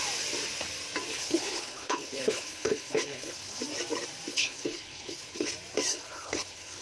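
Food sizzling in a hot metal wok, the hiss loud at first and fading, while a ladle stirs and scrapes the pan with repeated clinks and short squeaky scrapes.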